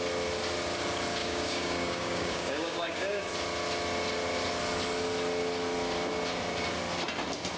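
Lotus Holland automatic screen-reclaiming machine running: a loud, steady wash of machine noise with a constant hum of several tones.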